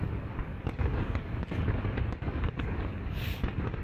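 Aerial firework shells bursting in a continuous barrage: booms and crackles many times a second, with a brief hiss a little past three seconds in.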